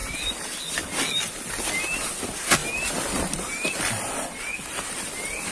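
A bird repeating a short rising chirp about once a second over a steady high insect buzz, with scattered clicks and footfalls from hikers and their trekking poles on a dirt trail; the sharpest click comes about two and a half seconds in.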